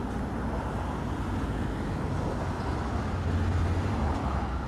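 Tatra T3 tram rolling along its track toward the listener over steady street-traffic noise. A low rumble swells about three and a half seconds in.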